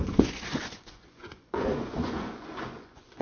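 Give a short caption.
Hands handling trading cards in clear plastic magnetic holders and the box they come in.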